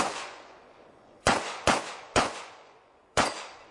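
Gunshots from an IPSC competitor shooting a stage: five single shots, a lone one then a quick run of three about half a second apart and one more, each trailing off with an echo.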